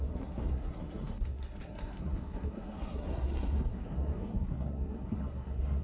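Wind buffeting a bicycle-mounted camera's microphone at racing speed: a heavy, uneven low rumble.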